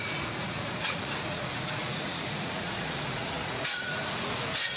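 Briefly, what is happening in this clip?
Hammer blows on thin sheet metal laid in a steel channel, as the strip is beaten into shape.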